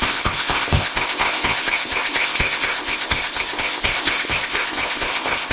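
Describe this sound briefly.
Sundial 4 hp stationary engine running steadily.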